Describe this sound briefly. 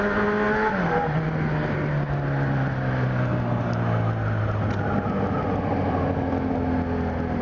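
Kawasaki Z1000 inline-four motorcycle engine through an aftermarket 4-into-1 exhaust, heard from the rider's seat while riding: a steady note.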